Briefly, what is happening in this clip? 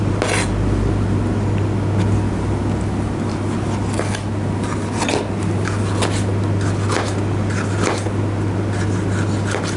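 Kitchen knife slicing a green pepper into rings on a cutting board.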